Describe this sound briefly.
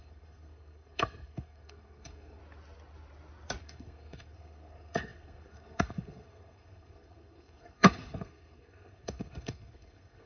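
An axe splitting firewood rounds.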